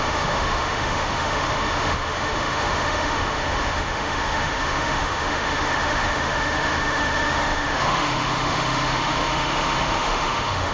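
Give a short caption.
Honda CBR500R's parallel-twin engine running under way at city speed, heard through a tank-mounted camera.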